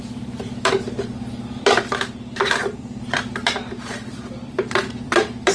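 Irregular knocks and clinks of dishes and utensils being handled on a kitchen counter, about a dozen over a few seconds, over a steady low hum.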